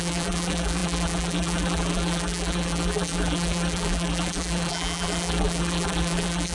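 A few faint computer mouse clicks over a steady low electrical hum and hiss, with a short soft rustle about four and a half seconds in.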